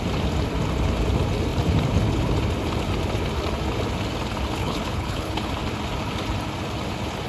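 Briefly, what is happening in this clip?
Steady rain falling, with a few sharp drips and a low rumble underneath.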